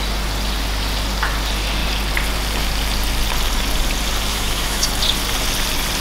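Glazed lamb ribs sizzling faintly in a hot roasting tray just out of the oven, a light even hiss with small ticks, growing a little louder as the tray comes closer. A light knock about four seconds in as the tray is set on the counter.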